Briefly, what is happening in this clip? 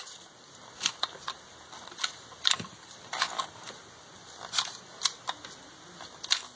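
Handling noise from a small plastic RC car chassis being held and turned by hand: irregular light clicks, taps and rustles.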